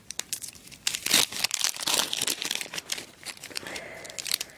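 A 1990 Bowman baseball card pack wrapper being torn open and crinkled by hand: irregular crackling and tearing, with one sharp loud crackle near the end.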